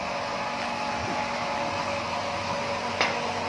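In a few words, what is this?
machine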